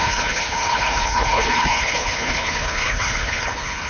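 Steady rushing, hiss-like noise with a faint steady high hum, cutting off suddenly at the end.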